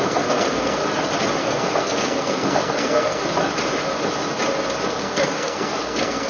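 RISO ComColor 9050 high-speed inkjet printer, with its high-capacity feeder and finisher, running a print job as sheets feed through: a steady mechanical running noise with a constant tone and light clicks.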